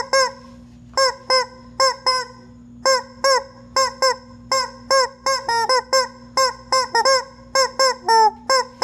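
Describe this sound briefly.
Rubber screaming-chicken toy squeezed over and over, giving short honking squawks in quick runs of several at a time, with a few brief pauses between runs.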